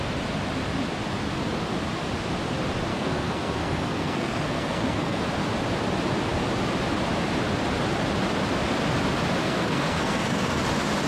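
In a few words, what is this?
waterfall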